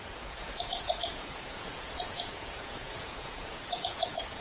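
Computer mouse clicking: about ten sharp clicks in three quick groups, four, then two, then four.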